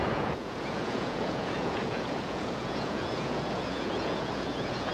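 Whitewater rapids rushing steadily, with faint high bird calls over the water from about three seconds in.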